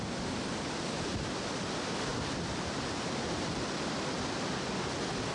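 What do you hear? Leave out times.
Hurricane-force wind and heavy sideways rain: a dense, steady rushing noise with wind buffeting the microphone.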